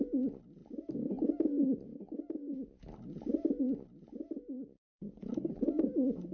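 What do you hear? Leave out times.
Pigeons cooing in low, repeated throaty phrases, broken by brief sudden silences several times.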